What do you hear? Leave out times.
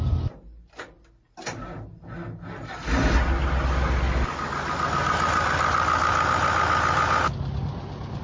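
Small farm loader tractor's engine running steadily at idle.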